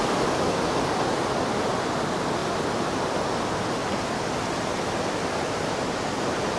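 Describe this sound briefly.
Strong wind gusting through the trees as a thunderstorm moves in.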